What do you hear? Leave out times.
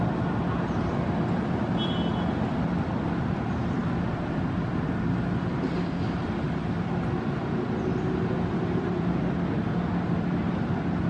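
A small engine running steadily, making a constant low hum.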